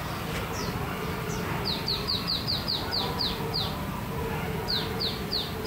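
A small bird calling faintly: a quick run of short, falling high notes, about four a second, then after a pause a shorter run of about four more.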